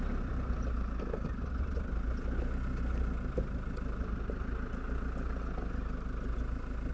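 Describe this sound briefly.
Open safari vehicle's engine running steadily as it drives slowly through tall grass.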